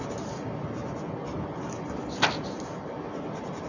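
Pencil sketching on paper: faint, steady scratching of the graphite as strokes are drawn, with one sharper stroke about two and a half seconds in.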